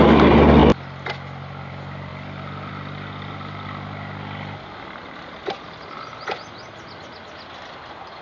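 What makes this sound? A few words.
train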